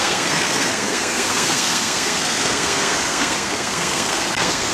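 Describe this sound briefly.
Mediterranean surf: small waves breaking and washing foam up the shore and over a flat rock shelf, a steady rushing with no pause.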